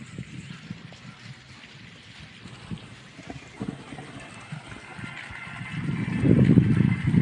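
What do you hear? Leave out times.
Footsteps on a paved garden path with faint bird chirps.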